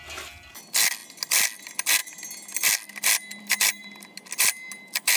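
Impact wrench hammering in about eight short bursts as it runs flywheel bolts down onto the crankshaft in a star pattern, a few quick hits per bolt to reach roughly 73 foot-pounds by feel instead of with a torque wrench.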